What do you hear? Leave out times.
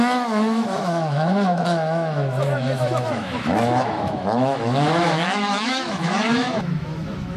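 Rally cars passing one after another on a stage, their engines revving hard and falling away repeatedly as they change gear and brake for corners.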